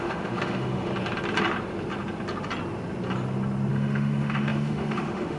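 Wheel loader with a front snow plow and wing blade pushing snow: a steady engine hum with scattered ticks and clanks from the blade and machine, the engine note rising about two and a half seconds in.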